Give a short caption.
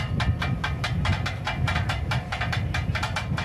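Katakat cooking.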